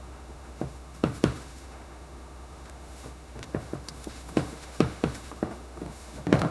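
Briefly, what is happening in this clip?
Scattered sharp clicks and knocks from handling a butane can held in a plastic can-tap valve on a refrigerant charging hose.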